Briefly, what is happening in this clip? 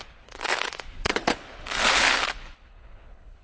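Consumer firework battery (cake) firing in quick succession: shots launch and burst overhead with sharp bangs and dense crackling.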